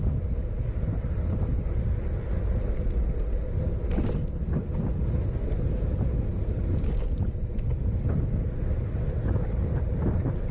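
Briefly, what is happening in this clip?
Wind buffeting the microphone of a moving action camera, a steady low rumble with a faint steady hum and a few brief clicks.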